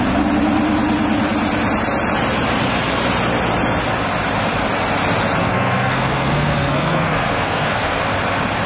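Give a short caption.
Steady loud rushing noise.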